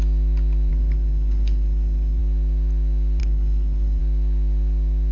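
Steady low electrical hum, with faint keyboard clicks over the first two seconds as a short password is typed, and one sharper click a little past three seconds.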